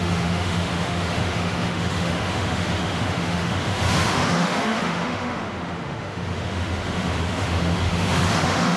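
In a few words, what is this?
truck engine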